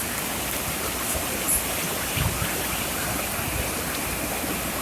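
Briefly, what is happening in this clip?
Swollen, muddy river rushing steadily past the gravel bank.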